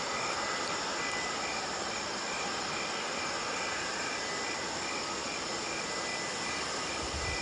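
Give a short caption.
Air Canada Boeing 787-9 Dreamliner's jet engines running at taxi power as it rolls past: a steady jet whine with a thin high tone.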